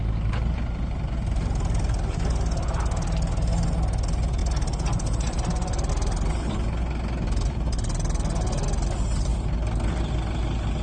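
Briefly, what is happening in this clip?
Mahindra 585 DI tractor's diesel engine running steadily under load, hauling a loaded trolley.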